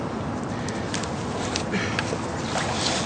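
Steady rush of wind and water noise around a small boat on the river, with a few faint knocks.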